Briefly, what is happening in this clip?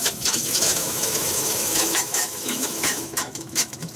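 Metal kitchenware, pans and utensils, clattering and clinking in a string of sharp knocks.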